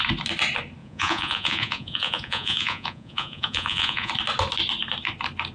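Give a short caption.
Typing on a GNAP 2.0 40% mechanical keyboard with Gateron Milky Black linear switches lubed with Krytox 205g0, an FR4 plate, foam dampening and TEX ADA keycaps.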